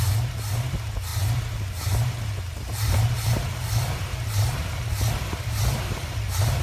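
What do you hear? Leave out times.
1972 Ford F100's V8 idling on a Holley two-barrel carburettor.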